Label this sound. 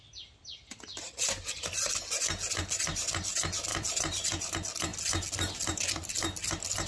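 milk frother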